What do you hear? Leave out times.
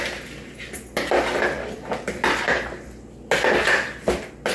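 Tongs clicking and scraping against a mixing bowl as sauce-coated chicken wings are tossed.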